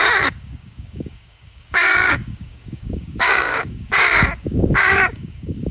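Hooded crow cawing: six short, harsh caws, irregularly spaced.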